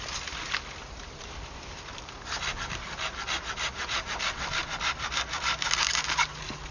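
A rapid run of rasping scrapes, about eight a second, lasting a few seconds from around two and a half seconds in, over a steady low rumble.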